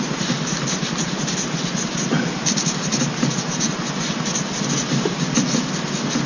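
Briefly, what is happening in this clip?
Blue 0.7 mm colored lead of a PaperMate Clearpoint mechanical pencil scratching across copy paper in handwriting strokes. A faint, irregular run of short scratches.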